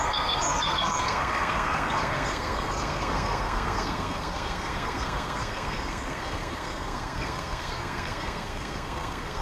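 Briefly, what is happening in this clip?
Small garden birds chirping in three quick runs of repeated high notes, over a soft steady outdoor hiss.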